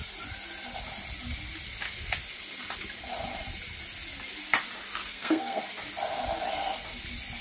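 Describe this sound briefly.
Water running from a hose pipe and splashing as peeled bamboo shoots are rinsed under it, with a few sharp knocks of the shoots being handled.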